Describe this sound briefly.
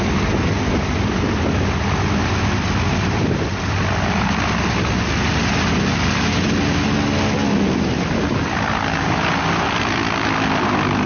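Antonov An-2's nine-cylinder Shvetsov ASh-62 radial engine running on the ground with the propeller turning, on its first run after being installed. It runs steadily, and its note shifts a few times.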